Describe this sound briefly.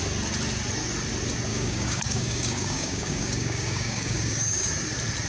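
Outdoor ambience: a steady low hum under a steady high hiss.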